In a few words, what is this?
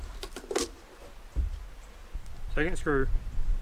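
cordless drill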